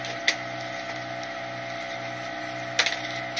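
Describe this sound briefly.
Load Master Legacy rear-loader garbage truck idling: a steady machine hum with a slow, even low pulse.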